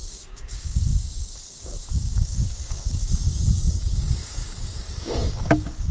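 Rattlesnake rattling, a steady high buzz held without a break, the warning of an agitated snake. A low rumble sits underneath it on the microphone.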